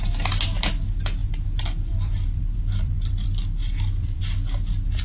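Scissors snipping through a strip of sheet material to cut it into confetti: a run of short, irregular snips, with a steady low hum underneath.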